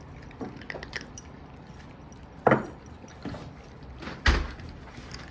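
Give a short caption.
Several cats eating dry kibble from raised ceramic bowls: scattered crunches and clicks at irregular times, with a few louder knocks.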